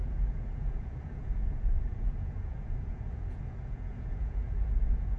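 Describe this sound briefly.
Steady low rumble of a car being driven, engine and tyre noise together, swelling louder a few times.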